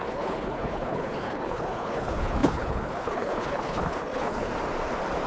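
Steady rushing of water over a rocky river, with wind buffeting the microphone and a single sharp knock about two seconds in.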